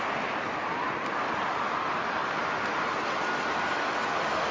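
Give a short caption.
Loud, steady roadside noise of highway traffic passing and a container truck burning, broken by four brief dropouts where the footage is cut.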